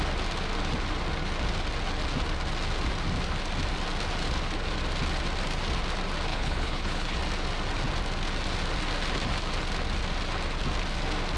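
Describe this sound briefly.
Heavy rain falling steadily on a car's roof and windshield, heard from inside the car.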